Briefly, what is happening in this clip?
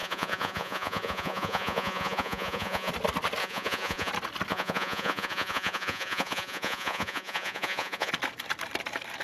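Wet concrete with coarse gravel sliding down a mixer truck's chute and pouring into a drilled caisson hole: a steady, dense gravelly rattle, with the concrete mixer truck's engine running under it.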